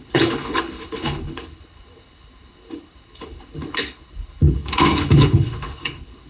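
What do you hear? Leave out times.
Plastic stretch wrap crinkling and tearing as a cardboard box is unwrapped by hand, in two long spells. These give way to cardboard rustling and a few sharp thuds as the box is opened and handled.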